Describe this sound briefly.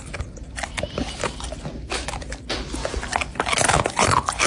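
A golden retriever crunching and chewing food right at the microphone: irregular crisp crunches coming in clusters.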